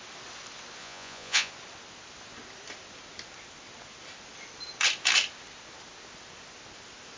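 Three short, sharp clicks over a steady faint hiss: one about one and a half seconds in, then a quick pair about four and a half seconds in.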